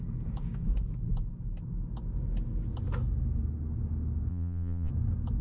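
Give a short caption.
In-cabin sound of a Volkswagen Golf 8 driving at town speeds, its 1.5 TSI four-cylinder petrol engine and tyres making a steady low rumble that swells in stretches under load.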